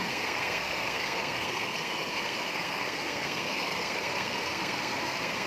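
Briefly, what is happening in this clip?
Heavy downpour: rain falling hard in a steady, even hiss.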